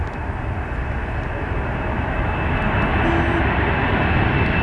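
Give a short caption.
Boeing 767-300F freighter's twin jet engines at takeoff thrust during the takeoff roll.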